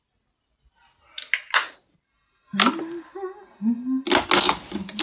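A few sharp clicks about one and a half seconds in, then a woman's voice making short murmured sounds with no clear words.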